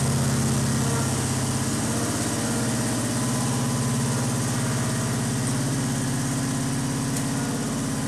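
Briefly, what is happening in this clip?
Engine of a small ride-on double-drum road roller running steadily as it drives over a print bed.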